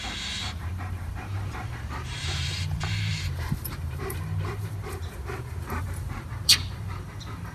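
A dog panting in slow, breathy bursts over a low rumble, with one short sharp click near the end.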